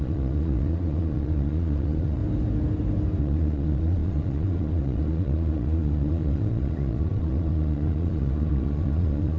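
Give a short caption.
Boeing 737-800's CFM56-7B turbofan engines at takeoff thrust, heard from inside the cabin over the wing: a loud, steady roar with a steady hum and low rumble through the takeoff roll and liftoff into the climb.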